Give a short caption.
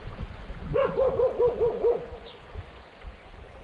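Dog barking.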